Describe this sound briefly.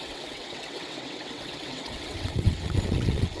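A small stream trickling and gurgling over stones.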